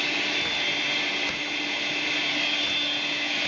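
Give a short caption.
Makita CL107FD 10.8 V cordless stick vacuum running steadily on its powerful setting with a dust bag fitted: a high whine over rushing air as the floor nozzle sucks up cut hair.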